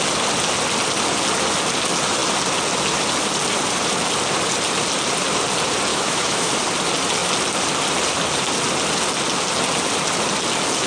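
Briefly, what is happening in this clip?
Heavy rain falling steadily on surfaces: a dense, even hiss of drops with no thunder.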